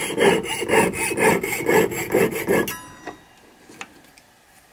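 Jeweler's saw blade cutting a small piece of sheet metal on a wooden bench pin, about four rasping strokes a second. The sawing stops about three seconds in, followed by a couple of light clicks.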